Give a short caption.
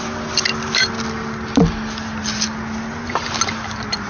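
Pipe wrenches clicking, tapping and scraping on the metal drop pipe and the old submersible pump's fitting as they are worked to unscrew the pump: a scattered series of sharp metallic clicks.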